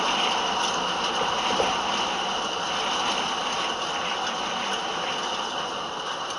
Galvanised stock wire fencing with the wind blowing a gale ... two contact mics pushed into the wire elements ... listening to the ensuing clatter on headphones was wonderful ...
Malton, UK, 25 December 2013